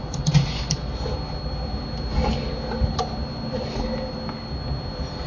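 A few faint, sharp clicks of a computer mouse and keyboard over low room noise, with a faint steady high-pitched whine underneath.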